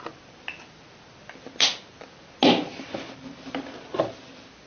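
Two sharp clicks close to the microphone, a little under a second apart, with a few fainter ticks and taps around them.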